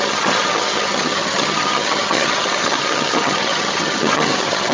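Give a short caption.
Scattered sharp clicks and knocks of a plastic headlight assembly being worked loose by hand from a 2005–2008 Chevrolet Uplander's front end, over a steady hum.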